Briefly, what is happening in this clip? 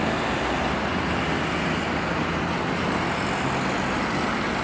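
Steady city traffic noise: cars and vans passing on a busy multi-lane road, engines and tyres in a continuous din, with the murmur of people on the street.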